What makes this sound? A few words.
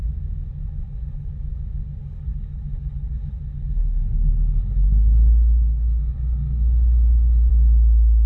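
diesel engine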